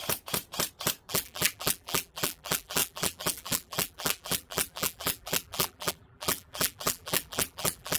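Airsoft rifle firing 6 mm BBs in a rapid, even string of shots, about four a second, with a brief pause about six seconds in.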